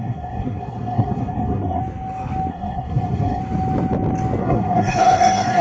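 Electric street tram passing close by, its motors giving a steady high whine over a low rolling rumble. The whine grows louder and fuller in the last second as the tram draws alongside.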